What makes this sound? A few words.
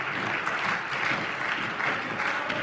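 applause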